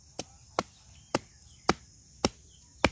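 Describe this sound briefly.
A wooden stake being hammered into sandy ground.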